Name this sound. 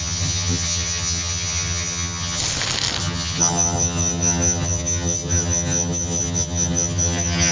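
cricket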